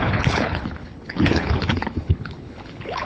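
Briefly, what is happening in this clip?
Handling noises in a small boat.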